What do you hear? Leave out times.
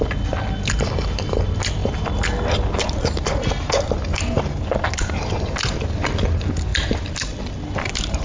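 Close-miked eating: steady chewing with many sharp, crisp crunches and mouth clicks scattered irregularly throughout.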